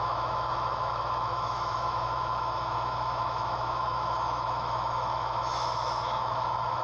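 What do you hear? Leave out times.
Steady hiss with a low hum, the background noise of the recording during a silence on the phone call.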